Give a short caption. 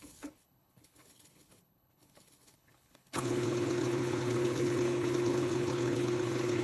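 Wood lathe running with a steady motor hum while the spinning ash blank is hand-sanded.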